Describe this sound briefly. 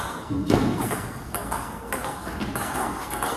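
Table tennis ball clicking off paddles and table in a rally, a run of short sharp taps.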